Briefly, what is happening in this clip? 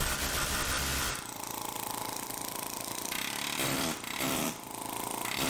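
Pneumatic air hammer hammering against a steel suspension control arm to drive out a rubber bushing.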